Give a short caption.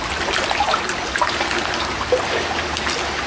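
Water trickling and splashing in a saltwater reef aquarium's circulation, with a faint low hum underneath.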